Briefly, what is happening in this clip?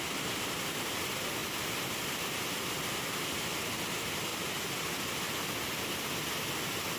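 Reservoir water pouring over a dam's overflowing stepped spillway, a steady loud rush.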